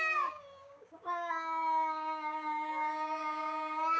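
Cat yowling in a fight standoff with another cat: one call trails off about half a second in, then a long, steady yowl starts a little after a second in and holds on, stepping up slightly in pitch near the end.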